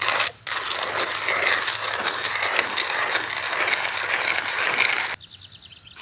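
Manual coffee grinder grinding beans as its crank is turned: a steady grinding that breaks off briefly near the start and stops about five seconds in. It is followed by a short run of light ticks and a brief rustle as the grounds are tipped into a paper filter.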